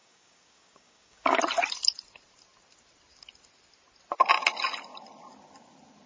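Water splashing and gurgling at a camera sitting at the water's surface. It comes in two short bursts about three seconds apart, and the second trails off over a couple of seconds.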